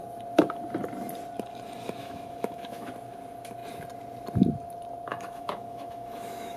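Wooden chopsticks clicking and tapping against a paper bowl and a paperboard takeout box in a few short sharp knocks, with one low dull thump about two-thirds of the way through, over a faint steady hum.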